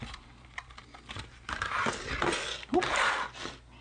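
Clear plastic packaging of soft-plastic swim baits being handled and opened: crinkling and rustling with small clicks, busiest in the middle, with a brief rising squeak about three seconds in.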